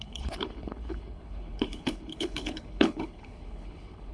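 Plastic toy cookware being handled, a toy corn cob and small pot knocking together: irregular light clicks and taps, with a sharper knock about three seconds in.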